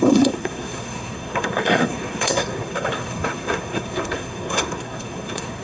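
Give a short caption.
Mostly quiet.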